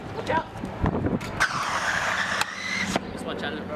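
Stunt scooter wheels rolling on concrete, with several sharp clacks of the scooter striking the ground.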